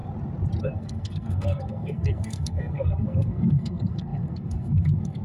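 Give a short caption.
Road noise inside a moving vehicle: a steady low rumble of engine and tyres, with scattered small clicks and rattles.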